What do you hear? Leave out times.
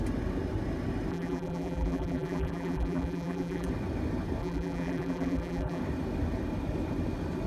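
Steady flight-deck noise of a Boeing 737-700 on its descent: a constant deep rush of airflow and engine noise.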